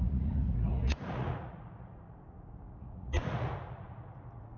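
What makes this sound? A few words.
handgun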